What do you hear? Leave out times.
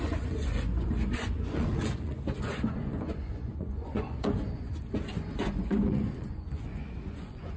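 Irregular scuffs and knocks of people climbing a narrow stone stair over a low rumble.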